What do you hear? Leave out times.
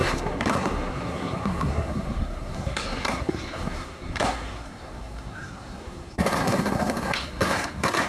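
Skateboard wheels rolling on concrete and asphalt, broken by sharp clacks of the board's tail popping and the deck landing, a dozen or so spread through several short trick clips.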